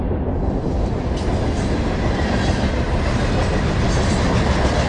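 Freight train cars rolling past close by: a steady, loud rumble and rattle of steel wheels on the rails.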